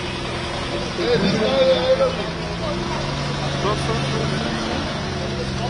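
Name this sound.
car engine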